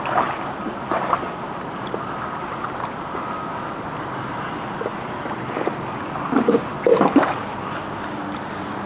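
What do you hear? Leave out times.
Water sloshing and splashing as river otters swim and grab fish in their pool.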